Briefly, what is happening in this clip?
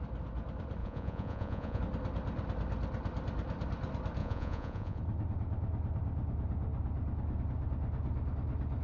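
Diesel engine of a small wooden river trawler running steadily under way during a river crossing.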